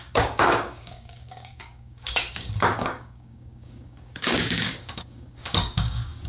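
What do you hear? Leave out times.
A tabletop chain-reaction contraption (Rube Goldberg machine) running.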